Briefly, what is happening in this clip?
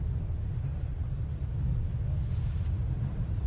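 Wind buffeting the microphone in a steady low rumble, over the hiss of surf washing against rocks.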